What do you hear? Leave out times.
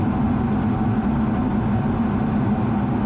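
Steady in-flight noise inside an F-16 fighter's cockpit: the jet engine and the air rushing over the canopy make a continuous, even drone with a strong low hum and a few faint steady tones above it.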